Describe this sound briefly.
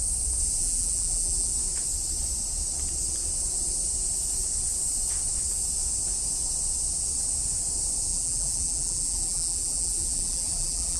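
A chorus of cicadas shrilling steadily in a dense, unbroken high-pitched drone, with a low rumble underneath.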